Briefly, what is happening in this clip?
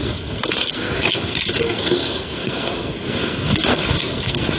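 Firewood being chopped.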